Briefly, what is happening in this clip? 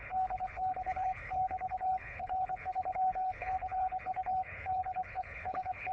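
Morse code (CW) from another amateur station received on an HF transceiver: a steady mid-pitched beep keyed on and off in dots and dashes over receiver hiss. The signal is strong, a 599 report.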